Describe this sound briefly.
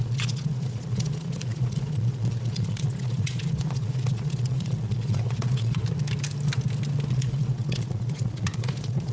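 Wood fire burning in a fireplace, crackling with frequent irregular pops over a steady low rumble.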